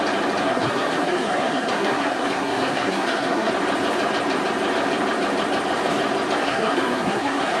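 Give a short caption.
Steady mechanical drone of a running machine, unchanging throughout, with a few faint high ticks now and then.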